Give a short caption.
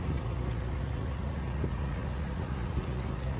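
Small engine of a side-by-side utility vehicle running with a steady low chug.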